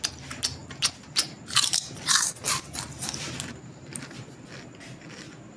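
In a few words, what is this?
chewing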